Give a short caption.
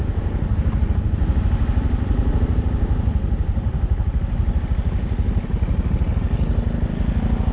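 Motorbike engine running during a ride on dirt tracks, with heavy wind rumble on the microphone.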